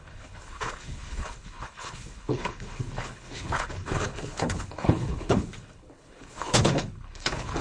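A series of irregular thuds and knocks over a low rumble, the heaviest few near the end.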